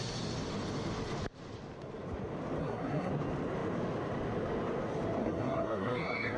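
Wooden roller coaster train rumbling along its track through a dark tunnel, a steady loud rolling rumble with a brief dip about one and a half seconds in. A short high squeal rises and falls near the end.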